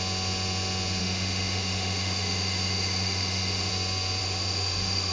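CNC vertical mill finishing a Zündapp engine's ignition cover: the spindle runs with a steady high whine while the small end mill cuts under flood coolant, over a low steady hum.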